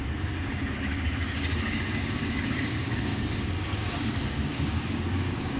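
Steady low rumble of road traffic, an even mechanical drone with no distinct events.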